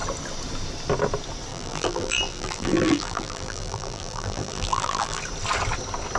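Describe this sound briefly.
Water splashing and running, with irregular knocks and clinks throughout.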